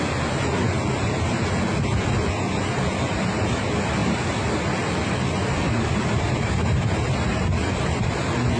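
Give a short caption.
Steady rushing noise.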